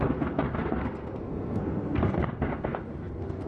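Skyscraper-launched fireworks bursting: a steady rumble of bangs with two dense clusters of sharp cracks, about half a second in and about two and a half seconds in.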